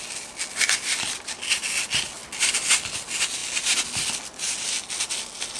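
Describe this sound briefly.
Kitchen knife slicing a raw apple thinly on a cutting board: a run of crisp cutting strokes with sharp clicks of the blade, pausing briefly now and then.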